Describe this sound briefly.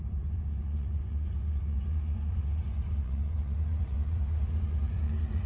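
A CSX diesel-hauled manifest freight train rumbles in and passes: a heavy, steady low rumble from the locomotives.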